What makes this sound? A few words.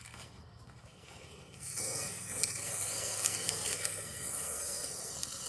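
spray can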